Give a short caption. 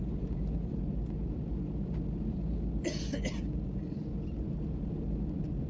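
Cabin noise of an airliner rolling along the ground: a steady low rumble of the jet engines and wheels.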